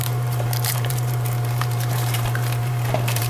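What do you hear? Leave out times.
Plastic DVD case and packaging being handled.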